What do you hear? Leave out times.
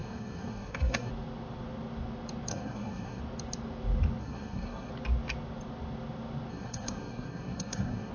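Irregular clicks of a computer mouse and keyboard keys over a steady low hum, with a few louder dull thumps.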